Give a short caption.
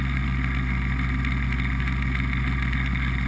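BBV2+2 hovercraft's engine and propeller fan running steadily under way.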